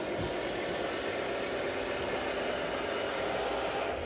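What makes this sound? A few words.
reversing beeper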